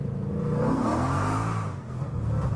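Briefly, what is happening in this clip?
2013 Ford Mustang GT's 5.0 Coyote V8 through long-tube headers, a catted X-pipe with resonator delete and a Magnaflow Street Series axle-back, heard from inside the cabin while driving.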